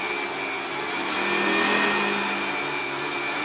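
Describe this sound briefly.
Vintage 1972 Hotpoint Light 'n' Easy upright vacuum cleaner running steadily as it is pushed over carpet.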